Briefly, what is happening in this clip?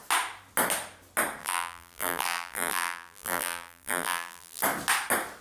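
Table tennis rally.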